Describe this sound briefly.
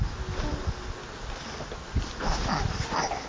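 Baby vocalising.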